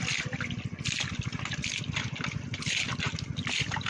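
A steel bowl scooping through wet mud and shallow water, making repeated short splashing and sloshing sounds, with a steady low throb underneath.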